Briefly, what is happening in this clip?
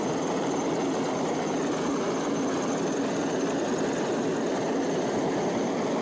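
Large six-bladed military helicopter hovering low directly overhead: loud, steady rotor and turbine engine noise with a faint high whine, and no let-up.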